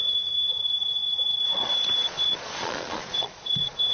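Laser level receiver sounding one steady high beep for about two seconds, its on-grade signal that the reading is at zero on the laser plane. Then, from about two and a half seconds in, it breaks into short beeps about three a second as it reads slightly off the plane. A few soft knocks from handling come in between.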